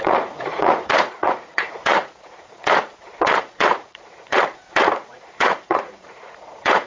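Pistol fired in rapid succession during a practical-shooting course of fire: well over a dozen sharp shots, many in quick pairs and short runs with brief pauses between. The shots grow more spaced out toward the end, and the last two come about a second apart.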